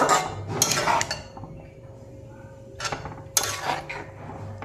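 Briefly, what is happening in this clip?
Metal ladle stirring a watery curry in a metal kadai, scraping and clinking against the pan in irregular strokes.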